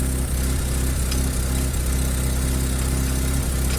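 Mazda RX-7 FD's 13B rotary engine idling steadily.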